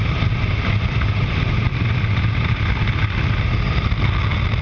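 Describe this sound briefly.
Steady in-cabin drone of a small jump aircraft's engine in flight, mixed with wind rushing past the open jump door.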